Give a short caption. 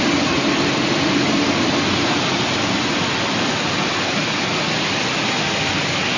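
Breakfast cereal processing line running: a steady, loud rush of machinery noise from its electric motors and conveyors, with a faint whine that comes and goes over it.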